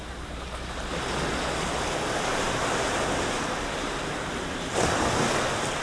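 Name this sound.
ocean waves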